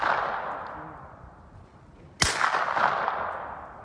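A single rifle shot about halfway through, its report rolling away in a long echo that dies out over more than a second. At the start, the echo of the previous shot is still fading.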